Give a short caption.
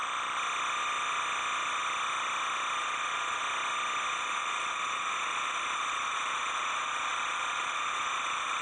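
Steady hiss of videotape noise that never changes in level, brightest in the upper-middle range, with no game sound or commentary on it.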